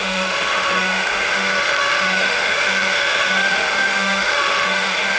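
Electric pasta machine motor running steadily, turning the rollers as a sheet of fresh pasta dough is fed through to be rolled thinner: an even whir over a constant low hum.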